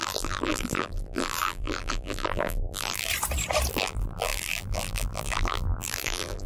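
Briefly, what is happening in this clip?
Crunchy biting and chewing of fried chicken, a fast run of crisp crunches and scrapes.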